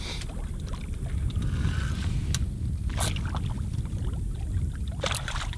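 Steady low rumble of water and wind around a small boat, with three short sharp noises about two and a half, three and five seconds in.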